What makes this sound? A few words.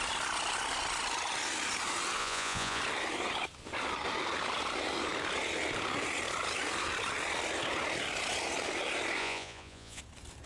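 hedge trimmer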